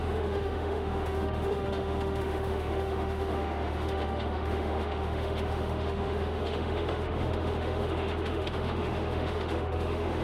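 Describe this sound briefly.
1944 Ford 2N tractor's four-cylinder flathead engine running steadily as the tractor drives, with a steady whine over the engine note.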